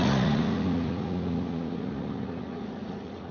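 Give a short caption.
Motor vehicles passing on a nearby road. Engine and tyre noise swells and fades several times.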